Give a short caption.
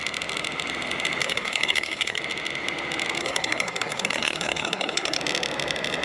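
A 1/14-scale radio-controlled model truck driving slowly past, giving a steady engine-like running sound with a fast even pulse and a steady high whine.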